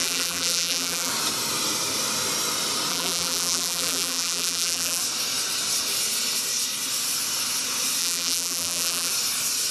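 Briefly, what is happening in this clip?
Oxy-propane torch burning with a steady hiss as it heats a copper boiler's backplate joint for silver soldering.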